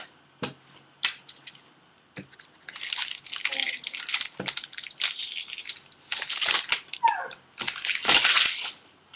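Baseball trading cards being handled and flipped through by hand: a few light clicks and snaps at first, then a steady dry rustle and slide of card on card from about two and a half seconds in until near the end.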